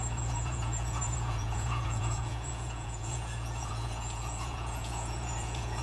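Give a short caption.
Heavy diesel engine of earth-moving machinery running steadily under work.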